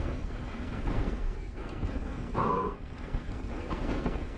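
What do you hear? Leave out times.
Mountain bike descending a dirt flowtrail at speed, heard from on board: a steady rush of tyre and wind noise on the microphone with constant clattering and rattling of the bike over bumps.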